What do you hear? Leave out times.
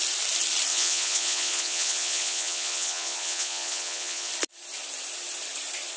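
Sliced onions sizzling as they fry in hot oil in a metal kadai, stirred with a steel spatula.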